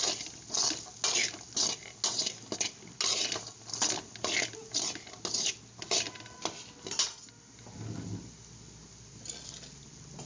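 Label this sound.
spatula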